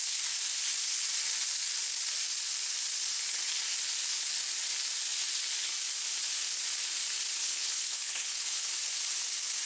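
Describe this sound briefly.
Diced chicken sizzling in hot oil in a frying pan, a steady hiss throughout.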